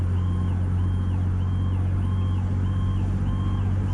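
A fire truck's siren on yelp, sweeping up and down about twice a second, over the steady drone of the 2003 Pierce Dash ladder truck's diesel engine while it drives.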